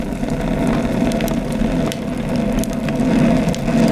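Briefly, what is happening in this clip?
Homemade propane-tank rocket stove burning wood sticks, drawing with a steady low hum, with scattered crackles and clicks from the fire.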